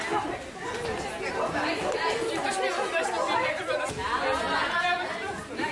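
A group of people chattering at once, several voices overlapping with no single speaker standing out.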